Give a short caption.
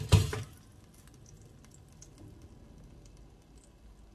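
A crispy breaded chicken fillet being turned over by hand on an air fryer's basket grill: a few light rustles and crackles.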